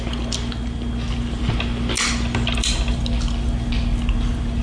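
Close-miked eating sounds: soft wet mouth sounds while eating a bite of cheesecake with whipped cream, with a few sharp clicks, two of them about half a second apart near the middle.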